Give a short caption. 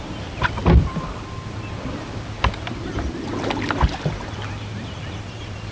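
A few sharp knocks and clicks of fishing gear handled on the boat over a faint steady low hum.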